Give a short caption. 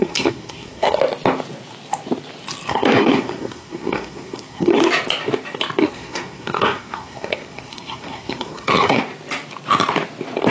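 A person biting and chewing chunks of edible clay close to a lapel microphone: sharp, irregular crunches as pieces snap off, with chewing between.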